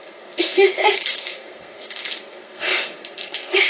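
People giggling in short, breathy bursts, loudest about a second in and again near the end.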